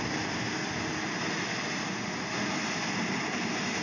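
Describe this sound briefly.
Diesel coach buses driving past one after another, engine and tyre noise swelling as each draws near and easing as it goes by.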